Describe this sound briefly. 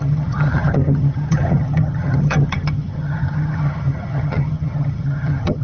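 Steady low rumble of a small fishing boat on the water, with several sharp knocks and clicks as a white perch is landed and handled in the boat.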